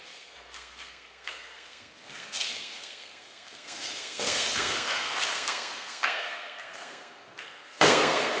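Armoured dagger sparring: maille rattling and clinking, feet scuffing on a wooden floor, and knocks of training daggers and bodies against armour. A longer spell of rattling comes midway, and the hardest impact comes about seven and a half seconds in.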